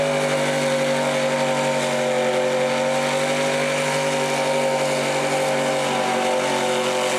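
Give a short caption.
Mega truck's engine held at high revs under heavy load as the truck ploughs through deep mud.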